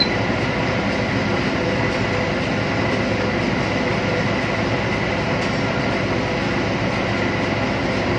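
Steady machinery drone: a constant low hum with a faint, even, high whine over it.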